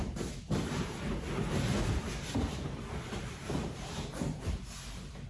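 Irregular rubbing and rustling with a few soft thumps, from a leather sofa being wiped down and its cushions handled.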